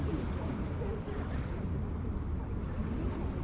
Pirita Beach Tallinn, sunny day activity
recording from the Sonic Surveys of Tallinn workshop, May 2010
Tallinn, Estonia, 21 May 2010, ~01:00